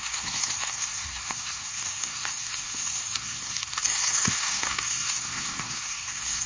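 Trout and sourdough bread sizzling in a hot cast iron skillet, a steady hiss that grows louder about three and a half seconds in. A single light tap of the fork against the pan comes shortly after.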